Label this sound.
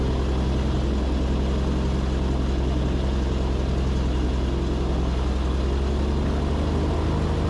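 airboat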